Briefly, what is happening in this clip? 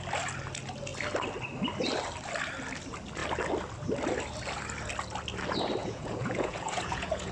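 Pool water splashing and lapping at the edge close to the microphone as a swimmer bobs, repeatedly sinking under and surfacing, in a steady irregular stream of small splashes.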